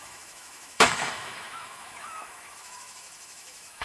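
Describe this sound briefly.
Aerial fireworks shells bursting overhead.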